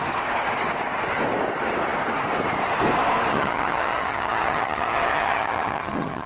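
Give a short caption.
Amtrak electric-hauled passenger train passing at speed.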